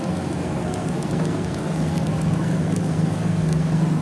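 A steady low motor hum with faint scattered ticks and patter over it.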